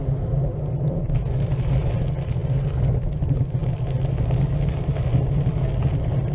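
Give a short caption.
Wind rushing over the microphone of a camera mounted on a cyclocross bike's handlebar at speed, a steady low rumble mixed with the bike's tyre and road noise.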